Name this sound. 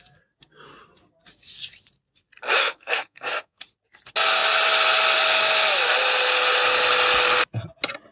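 mallet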